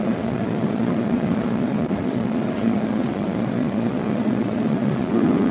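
Steady low machine hum of a room's fan or ventilation noise, unchanging throughout, with a faint brief hiss about two and a half seconds in.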